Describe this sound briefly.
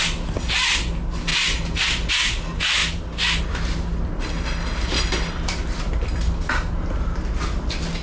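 Wood chips being swept up with a brush.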